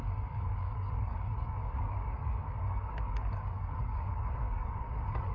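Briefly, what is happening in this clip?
Wind and road rumble on a bicycle-mounted action camera's microphone during a ride, with a steady mid-pitched hum.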